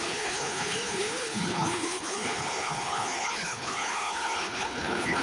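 Several 1/8-scale nitro RC off-road buggies and truggies racing, their small glow engines revving up and down in quick overlapping rising and falling whines as they accelerate and brake through the corners.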